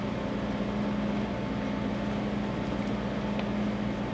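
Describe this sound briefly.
Homebuilt selective laser sintering printer running as its laser head traces a layer of a gear: a steady machine hum with a low tone that drops out and comes back as the head moves.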